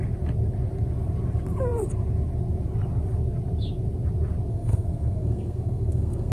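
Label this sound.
cat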